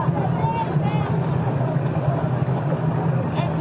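Steady low drone of a boat's motor, with faint voices in the background early on.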